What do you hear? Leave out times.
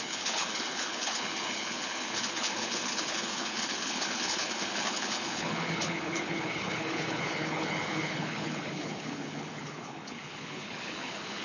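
Air blower forcing air into a charcoal forge: a steady motor whine over rushing air.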